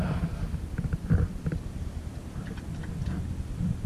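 Scattered light clicks and knocks from hands working on the stainless-steel gear and frame of a Monitor windvane self-steering unit, over a steady low rumble. The sharpest knock comes about one and a half seconds in.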